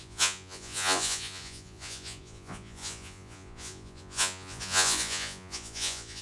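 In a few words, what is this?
foil wrapper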